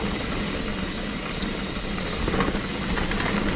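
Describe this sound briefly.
Trek Rail 7 electric mountain bike being ridden on a dirt trail: steady tyre and wind rumble with drivetrain and frame rattles and clicks.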